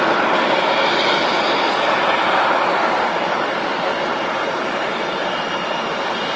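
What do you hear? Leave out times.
Boeing 787 Dreamliner's Rolls-Royce Trent 1000 turbofans on final approach with gear down.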